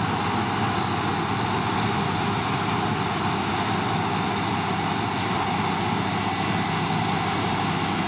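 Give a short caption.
Claas Lexion 750 combine harvester running steadily while cutting barley: engine and threshing machinery in one even drone, with a faint steady whine above it.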